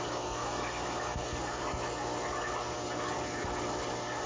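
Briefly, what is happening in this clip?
Steady trickle and hiss of running water in an aquarium.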